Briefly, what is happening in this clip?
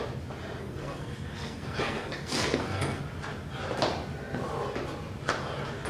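A man's feet landing and shuffling on a wooden floor during squat thrusts into lunges, with hard breaths between.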